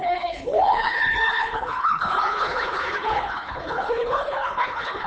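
A confetti popper goes off with a short pop about half a second in, then high-pitched shrieks and laughter follow.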